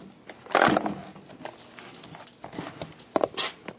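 Shrink-wrapped cardboard boxes being handled and shifted in a stack: a crinkling scrape of plastic-wrapped cardboard about a second in, then a couple of short knocks and rustles near the end.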